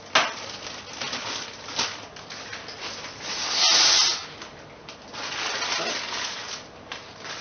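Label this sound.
plastic bag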